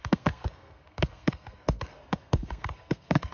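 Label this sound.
fireworks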